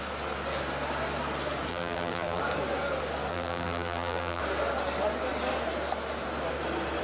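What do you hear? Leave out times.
Indistinct voices of people walking together in a group, with no clear words, over a steady low hum.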